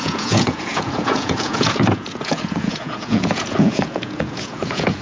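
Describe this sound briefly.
Irregular clicks and knocks of a plastic trailer-harness connector and its cable being handled and pushed through a rubber grommet in a car's cargo-area floor.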